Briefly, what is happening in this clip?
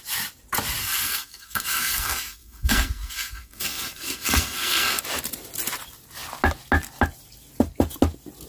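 Mason's trowel tapping bricks down into wet cement mortar.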